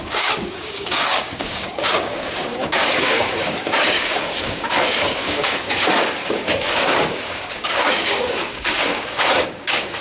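Wet concrete being worked by hand: irregular scraping and clattering strokes of a hoe and buckets, about one or two a second.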